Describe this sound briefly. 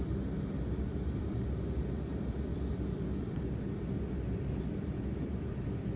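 Steady cabin noise inside an Embraer E190 jet airliner descending on approach: a low rumble of airflow and the General Electric CF34 turbofan engines.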